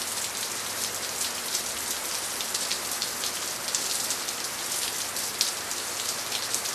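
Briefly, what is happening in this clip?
Steady patter and hiss of water, like rain on a surface: a dense, fine crackle, strongest in the high range, running evenly without change.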